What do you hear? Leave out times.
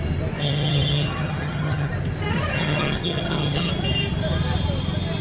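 Inside a moving bus: steady low engine and road rumble with horns sounding several times.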